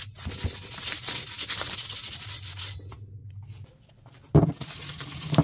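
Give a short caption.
Hand sanding of a painted steel bike fork and frame with an abrasive pad: stretches of fast back-and-forth rubbing, broken by short silent gaps.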